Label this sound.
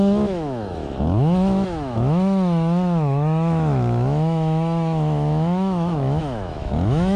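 chainsaw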